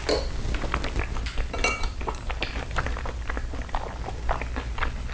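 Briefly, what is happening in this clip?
Close-miked wet chewing of seasoned raw beef (yukhoe).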